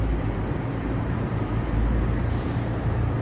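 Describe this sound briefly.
Busy road traffic close by: cars and heavy vehicles driving past with a steady low engine hum under the noise of the tyres.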